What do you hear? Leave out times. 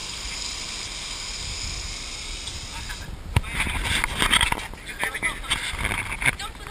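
Garden hose spray nozzle spraying water onto an abalone shell held in the hand, a steady hiss.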